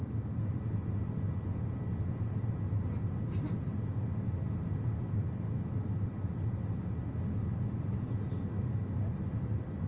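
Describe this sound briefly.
Steady low cabin rumble of an airliner descending on approach, the engine and airflow noise heard from inside the passenger cabin.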